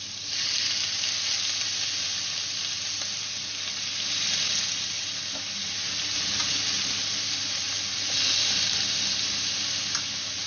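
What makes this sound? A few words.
frying meat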